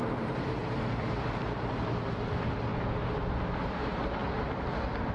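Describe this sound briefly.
Diesel lorries and vans driving past, with engines running and tyres rolling on tarmac.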